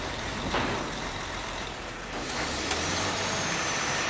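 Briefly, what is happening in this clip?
Heavy truck running at highway speed, its engine drone mixed with road noise.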